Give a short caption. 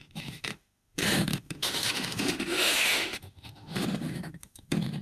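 Hobby work on plastic miniature kit parts.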